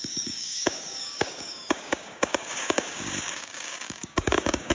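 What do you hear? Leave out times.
Consumer aerial fireworks going off in rapid succession: a dense string of sharp bangs and crackling bursts as shots launch from the ground and break overhead.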